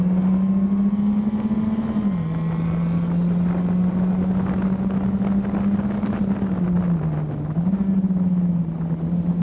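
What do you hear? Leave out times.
Classic Formula Ford's 1600 cc Ford Kent four-cylinder engine under racing load, heard from the cockpit, its pitch climbing steadily through each gear and dropping suddenly at three upshifts, with two short easings of the throttle in between. Wind rushes over the microphone throughout.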